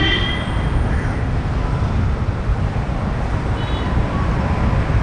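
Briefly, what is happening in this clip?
Street traffic: a steady low rumble of vehicles passing.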